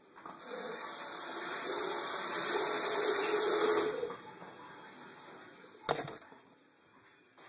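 Toilet flushing: a loud rush of water for nearly four seconds, then dying down to a quieter run. A single sharp knock comes a couple of seconds after the rush ends.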